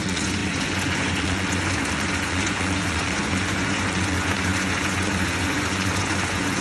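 Beef stew in a pan bubbling and sizzling steadily, over a steady low mechanical hum.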